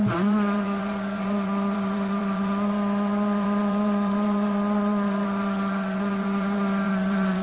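A man's long, steady, low moan, held at one pitch for about seven seconds after a short break to catch his breath about half a second in.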